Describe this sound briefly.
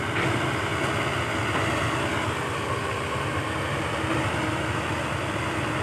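Crawler excavator working: its diesel engine runs under load with a steady hydraulic whine as it digs and swings soil into a dump truck.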